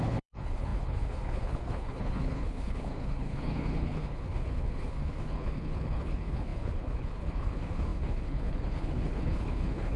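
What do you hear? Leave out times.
Adventure motorcycle engine running steadily as the bike rides along a gravel road, its pitch shifting a little with the throttle.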